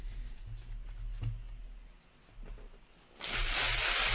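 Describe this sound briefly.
Trading cards being slipped into thin plastic sleeves and handled, with small clicks and crinkles of plastic.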